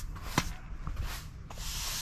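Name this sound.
push broom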